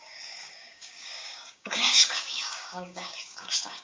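A girl's soft whispering and breathy vocal sounds. A louder hissy breath comes about two seconds in, and a short voiced sound follows about a second later.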